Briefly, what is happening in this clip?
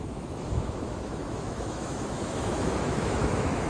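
Small waves breaking and washing up a beach, the surf swelling and easing in turn.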